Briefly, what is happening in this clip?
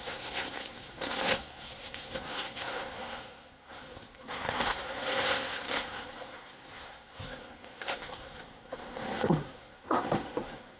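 Rustling and crinkling of old paper and debris being handled and walked over, in uneven scrapes.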